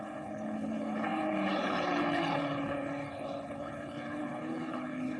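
Open-wheel racing car engine running hard, its pitch sinking slowly and then dropping quickly near the end as the car goes by.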